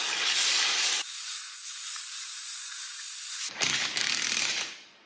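Hot metalworking noise: a steady hissing, sizzling rush that changes character abruptly twice, once losing its low end, then dips near the end.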